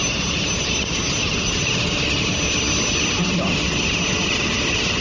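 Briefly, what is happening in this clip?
Long-bar induction heat treatment line running: a steady hiss with a thin, high, steady whine over it.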